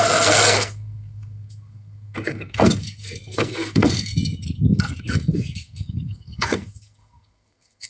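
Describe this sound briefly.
Hammer blows on old particleboard cabinet panels while clearing out leftover nails. A few scattered knocks come first.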